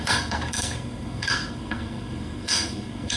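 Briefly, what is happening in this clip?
Small hand ratchet with a hex bit tightening a bicycle's seatpost clamp bolt: about seven sharp, irregularly spaced clicks.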